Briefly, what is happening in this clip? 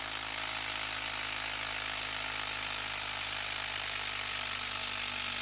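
A Makita 12-volt brushed quarter-inch hex impact driver hammers steadily without a break as it drives a long screw into a wooden log.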